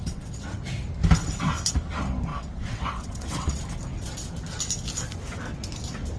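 Huskies playing and vocalizing in short, uneven calls, loudest about one and a half seconds in and again around five seconds.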